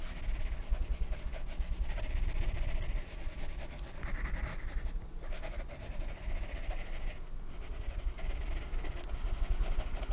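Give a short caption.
Graphite pencil shading on drawing paper.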